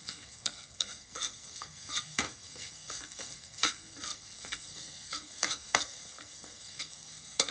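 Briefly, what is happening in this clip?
Metal spatula scraping and knocking against a stainless pan as rice is stir-fried, over a steady sizzle from the pan on a portable gas stove.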